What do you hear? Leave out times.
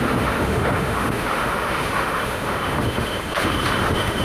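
City street traffic heard from an electric scooter.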